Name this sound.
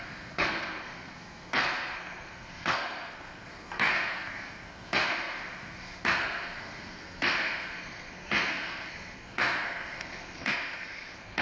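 hand clap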